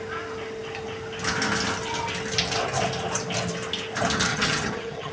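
Potato pakoras deep-frying in a kadhai of hot oil, sizzling and crackling. The sizzle grows louder about one and a half seconds in and eases off near the end.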